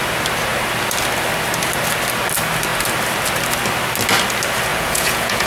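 Scissors snipping open a plastic blind-bag toy packet, with scattered crinkles and clicks over a steady hiss. The sharpest snap comes a little past four seconds in.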